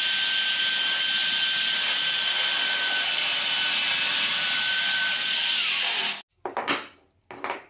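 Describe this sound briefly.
Bench drill press running with a steady whine and hiss as its bit bores holes in a wooden disc.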